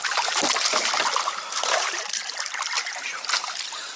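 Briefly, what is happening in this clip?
A hooked black bass splashing at the surface as it is scooped into a landing net, with water pouring off the net.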